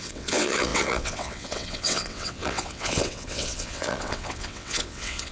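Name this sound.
zipper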